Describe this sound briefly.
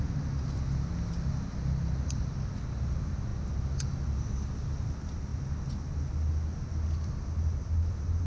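Steady low engine rumble with a hum that shifts in pitch from time to time, like a motor vehicle running nearby, with a few faint sharp clicks.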